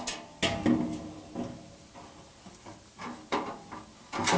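Gas range's storage drawer being lowered and fitted back into its opening: a scattering of short clunks and rattles, the loudest near the end.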